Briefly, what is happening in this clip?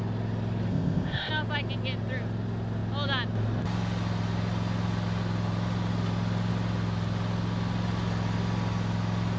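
Engine of a small farm tractor running steadily as it drives along.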